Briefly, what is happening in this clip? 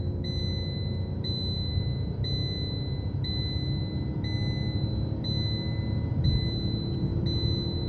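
Tata Nexon's 1.2-litre turbo-petrol three-cylinder engine under full-throttle acceleration from standstill, heard from inside the cabin. It climbs in pitch through the gears.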